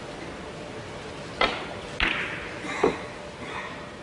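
Snooker shot: the cue tip strikes the cue ball, and just over half a second later the cue ball hits an object ball with a sharp, ringing click, the loudest sound. A softer knock of a ball follows about a second after that.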